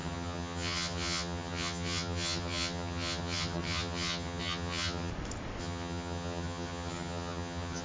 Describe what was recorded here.
Light winds and birds at Poerto Yartou shore, wind SW 4 km/h. The son of Swiss immigrants, Alberto Baeriswyl Pittet was founding in 1908 the first timber venture in this area: the Puerto Yartou factory.